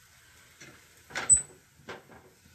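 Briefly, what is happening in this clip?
Sweet uthappam batter sizzling as it is ladled into hot oil on a pan.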